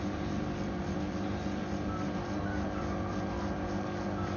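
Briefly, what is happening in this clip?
Bubble Magus QQ1 hang-on-back protein skimmer running with a steady low hum and a faint hiss of water and air, its regulator's air hole held covered so it primes and starts to foam.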